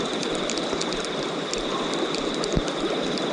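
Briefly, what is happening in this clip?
River water running steadily.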